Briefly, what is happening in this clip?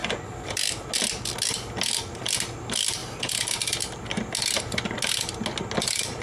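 Ratchet wrench clicking in repeated runs of strokes as wheel lug nuts are tightened, with a few short pauses between runs.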